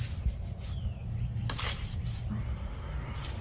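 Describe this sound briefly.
Pointed trowel scraping and spreading a wet cement mortar bed, in short rough strokes with a few sharp taps, over a steady low rumble.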